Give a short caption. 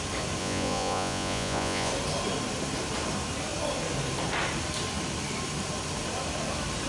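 A liquid sample is drawn from a process sample point into a plastic beaker: a steady hiss of running liquid, with about half a dozen sharp knocks of plastic containers and fittings being handled.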